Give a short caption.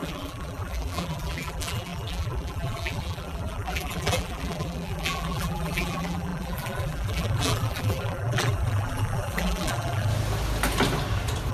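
Small rodents scrabbling over and dropping into a glass-tank trap: scattered sharp knocks and taps against the glass and tile.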